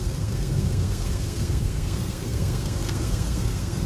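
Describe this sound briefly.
Cabin noise inside a Hyundai Ioniq 5 electric car driving on a wet road: steady low tyre rumble and road noise with the hiss of rain and spray.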